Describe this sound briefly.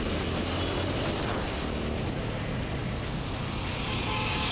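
Motorcycle riding along a road at speed, picked up by a camera on the rider: steady wind rush with engine and tyre noise.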